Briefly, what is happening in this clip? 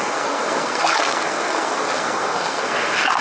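Ducks quacking over a steady background hiss.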